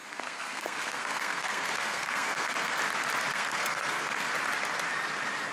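Large audience applauding, swelling over the first second or two and tapering off near the end.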